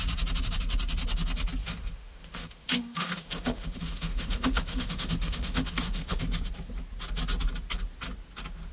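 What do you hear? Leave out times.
Ratcheting wrench clicking in quick runs as nuts are tightened, with knocks and rattles from handling the metal frame.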